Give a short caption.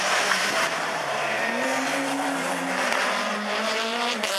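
Peugeot 308 rallycross car's engine running hard through a corner, its note rising and falling as the driver works the throttle.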